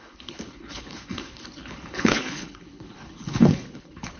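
Handling noise from a calfskin leather duffle bag being lifted and shifted on its cloth dust bag: soft rustling and rubbing, with two short louder sounds about two seconds in and again near three and a half seconds.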